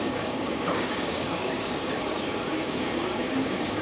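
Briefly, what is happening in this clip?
Felt-tip marker rubbing across drawing paper while colouring in, over a steady background hiss.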